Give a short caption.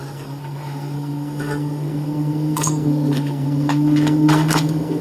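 Metal parts clinking and scraping in a shallow metal overflow dish as they are handled.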